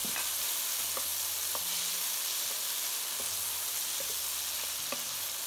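Cauliflower florets and sausage slices sizzling in butter in a non-stick frying pan, stirred with a wooden spatula that clicks against the pan now and then.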